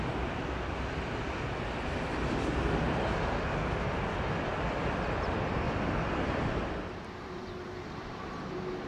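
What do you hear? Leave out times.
Airbus A340-600's four Rolls-Royce Trent 500 jet engines running as the airliner passes.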